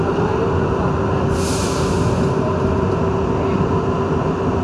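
R62 New York City subway car running through a tunnel into a station: a steady rumble of wheels on the track with a steady whine, and a brief hiss about one and a half seconds in.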